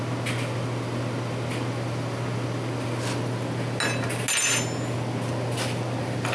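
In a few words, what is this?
spoon and bowl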